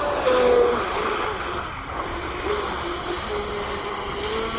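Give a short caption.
A Pro Boat Miss Geico RC racing boat's motor running on the water, its pitch rising and falling with the throttle, over water rush and wind noise.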